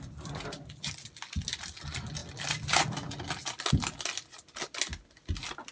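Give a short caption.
Football trading cards being handled and slid against one another: quick papery clicks and rustles, with a few soft knocks against the table.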